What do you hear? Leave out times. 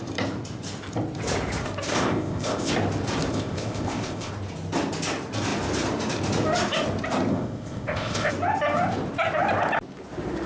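Kakariki parakeet pecking, nibbling and scraping with its beak at objects on a wooden board: an irregular run of clicks and scratches.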